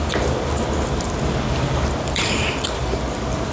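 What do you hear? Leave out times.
A person chewing a mouthful of rice and fried food, quietly, with a few small clicks.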